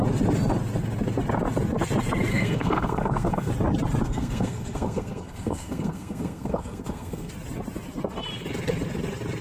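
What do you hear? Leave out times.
Motorcycle riding noise: the engine runs with a steady low rumble and irregular rough noise as the bike is ridden along a street in traffic.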